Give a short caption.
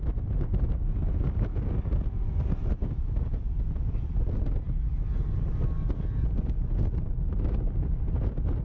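Heavy wind buffeting on the microphone in an open-top Mazda MX-5 Miata at speed, over its four-cylinder engine pulling under load.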